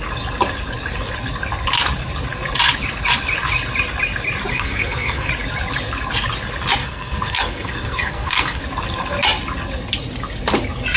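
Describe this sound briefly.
Water trickling and splashing on wet concrete, with irregular short clicks and taps as a knife works through a large carp.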